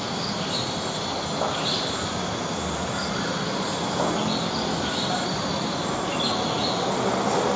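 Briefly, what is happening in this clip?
Insects singing.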